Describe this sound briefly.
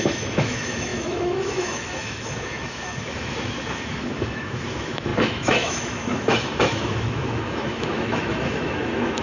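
Passenger coach of the Sarnath Express rolling along the track, heard from its open doorway: a steady rumble with wheels clicking over rail joints.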